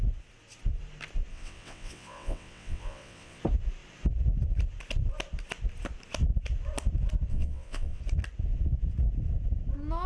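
A deck of tarot cards being shuffled and handled by hand, quieter at first, then a fast run of sharp card flicks and taps from about three and a half seconds in, with dull knocks on the cloth-covered table.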